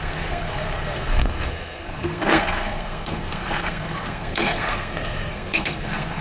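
Onion pakoras frying in oil in an aluminium kadai, with a metal slotted spoon scraping and clinking against the pan three times. A heavy dull thump about a second in is the loudest sound.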